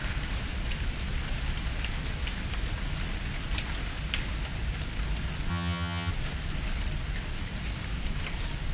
Berlin Bürknerstr., backyard window - morning resonances
deep resonance by a car, wind, dry leaves, drops, crows